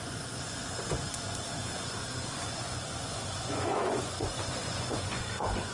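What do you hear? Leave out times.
Light clicks and knocks of a frying pan being handled on a gas hob.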